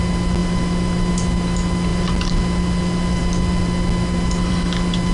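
Steady low electrical hum with a thin steady tone above it, and a few faint, scattered computer-mouse clicks as a curve point is placed.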